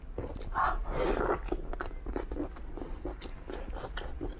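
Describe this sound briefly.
Close-miked eating: slurping spicy instant noodles and wet chewing, with a dense run of small mouth clicks and several louder slurps.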